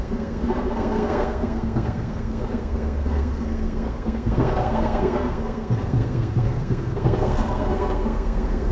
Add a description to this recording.
Today it was very hot and humid in Brussels. As we passed near to the Beurs, we heard amazing Djembe sounds and some guys had gathered on the steps to do amazing African drumming. We were on the other side of the street, and at one point I became fascinated by the way that the drumming sound intermittently dissolved into, and rose out, from the sound of the traffic. Even though it was a very busy, loud street, you can still also hear very slightly the applause of the sleepy folks sat on the steps near the drummers, hypnotised a little bit by the repetitive sound and the languid heat of the day. Recorded with EDIROL R-09 and simply the onboard microphones. Listen out for the nice bicycle bell passing by.